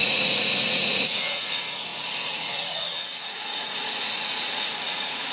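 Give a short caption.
Table saw running and ripping a thin strip off a wooden board along the fence.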